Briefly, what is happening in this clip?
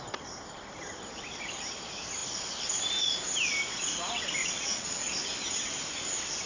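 Steady high-pitched insect trilling, with many short bird chirps and calls scattered over it.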